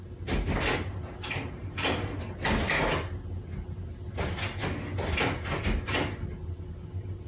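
A string of short, irregular scraping and knocking noises, the loudest about two and a half seconds in, over a faint steady hum.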